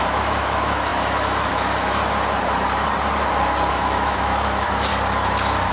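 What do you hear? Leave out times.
1989 Honda Gold Wing GL1500's flat-six engine just after starting, idling steadily.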